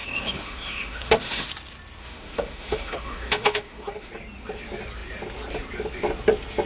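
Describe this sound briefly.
Scissor jack being cranked down by its metal handle to lower the car.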